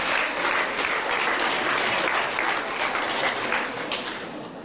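Audience applause, many hands clapping together, dying away near the end.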